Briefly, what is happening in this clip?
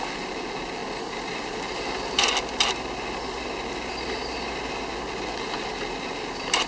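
Fingers pressing and rubbing the Kia Sportage R's steering-wheel control buttons.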